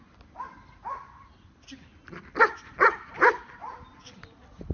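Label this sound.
dog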